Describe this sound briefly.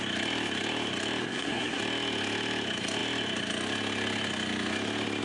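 Pull-start two-stroke engine, originally from a concrete saw and now fed by a 22 mm Mikuni carburetor, running on a vintage minibike being ridden. Its pitch rises and falls with the throttle.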